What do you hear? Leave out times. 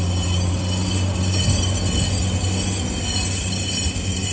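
M29 Weasel tracked carrier driving past, its Studebaker six-cylinder flathead engine running steadily over the rattle of its steel tracks and road wheels.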